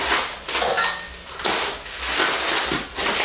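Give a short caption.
Bubble wrap crinkling and rustling in irregular bursts, with small crackles, as it is pulled and cut away by hand.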